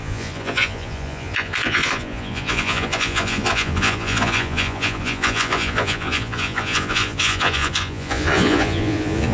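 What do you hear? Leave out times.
Ratchet with a 10 mm socket clicking in quick runs as the headlight mounting bolts are turned in.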